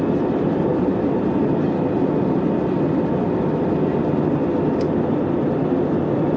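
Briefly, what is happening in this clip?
Steady in-flight cabin noise of an Airbus A319 heard from a window seat by the wing: the even drone of the jet engines and the rush of air past the fuselage.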